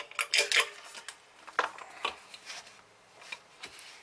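Clicks and knocks from handling the plastic housing of a Starfrit pressure cooker and pushing the spring-loaded bowl-sensing button in its base. The button is the switch whose dirty contact caused the E4 error. There is a quick run of clicks in the first second, a couple of knocks about two seconds in, then a few faint ticks.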